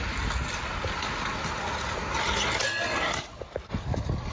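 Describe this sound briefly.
Stunt scooter wheels rolling over skatepark concrete, with several sharp clacks of scooters landing and hitting the ground.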